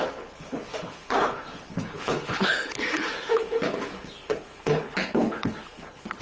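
Siberian husky playing with a balloon: a string of scuffs, taps and knocks, two of them sharp, just over a second in and about five seconds in, with short squeaky sounds between.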